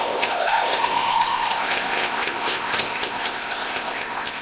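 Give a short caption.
Audience applauding, with a few voices calling out over the clapping.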